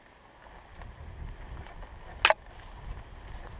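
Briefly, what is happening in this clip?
Low rustling and handling noise from a helmet-mounted camera as the wearer moves through grass and brush.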